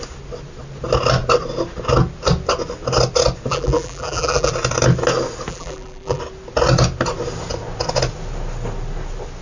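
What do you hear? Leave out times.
Large fabric shears cutting through the layers of a quilted patchwork mat: a long run of irregular snips.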